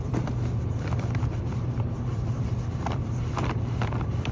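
A steady low background hum, with faint rubbing and a few light ticks from a microfiber cloth wiping a motorcycle's plastic dash and switch panel.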